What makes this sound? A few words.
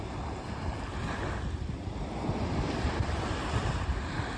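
waves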